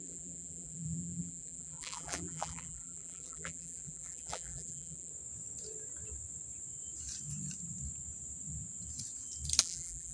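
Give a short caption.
Steady high-pitched drone of forest insects, like crickets or cicadas, with a few scattered sharp clicks and knocks.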